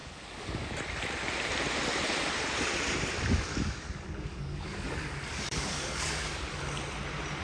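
Gentle surf of a calm Baltic Sea washing onto a sandy beach, a steady wash that swells about a second in, with wind rumbling on the microphone.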